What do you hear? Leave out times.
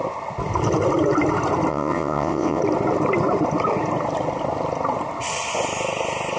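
Scuba diver breathing through a regulator underwater.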